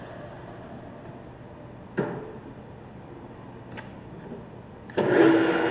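Acer Dynamic 1340G gap-bed engine lathe: the headstock runs down quietly, and there are a couple of sharp clunks as controls are shifted. About four and a half seconds in, the spindle starts up in high range with a steady, much louder gear whine and motor hum.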